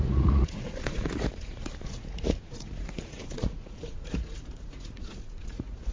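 Irregular dry crackling and rustling, like dry ground litter being disturbed, with a low rumble that cuts off suddenly about half a second in.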